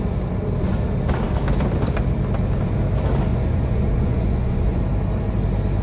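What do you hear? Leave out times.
Scania N230UD double-decker bus engine running under way, heard from inside the lower saloon as a steady low drone.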